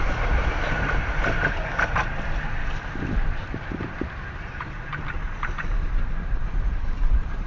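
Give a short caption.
A 15-inch-gauge miniature steam locomotive and its train running along the track, its wheels clicking over the rail joints.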